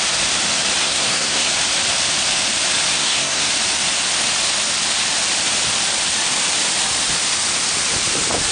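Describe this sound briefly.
Small waterfall pouring over a rock ledge into a pool, a steady, even rush of falling and churning water.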